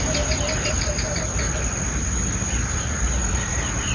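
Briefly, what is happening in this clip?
Evening ambience over a tropical forest: a steady high-pitched insect chorus with scattered short bird calls and chirps.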